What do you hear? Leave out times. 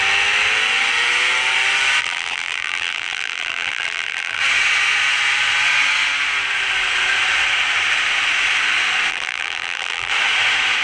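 Mini moto engine revving up and down as it is ridden through corners.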